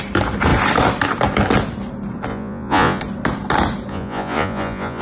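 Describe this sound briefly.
Plastic sand moulds and tools clicking and clattering against each other and a plastic tray while kinetic sand is scooped and packed into a mould, with softer scraping between the irregular sharp taps.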